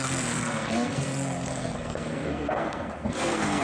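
Race car engines on a closed road: a BMW 3 Series drives away with its engine note stepping down in pitch and fading, then a little over three seconds in another car's engine comes up loud as it approaches.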